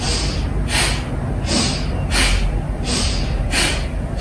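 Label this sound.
breathing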